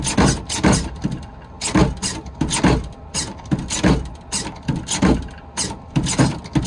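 Servo-driven suspension of a Redcat gold-edition lowrider RC car working: the car lifts, drops and bounces on a tabletop. There is a sharp knock about every second with smaller clicks between, and the servos whir.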